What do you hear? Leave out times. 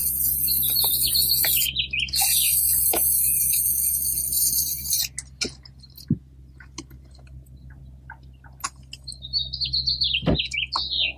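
Rattle-can spray paint hissing in two long bursts as a coat is sprayed on.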